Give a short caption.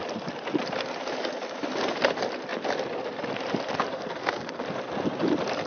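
2013 Norco Truax hardtail mountain bike rolling fast down a dirt trail: tyre noise on packed dirt and loose gravel, with frequent clicks and rattles of the chain and frame over bumps.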